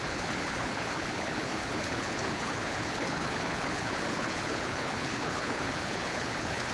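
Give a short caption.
Steady rain falling.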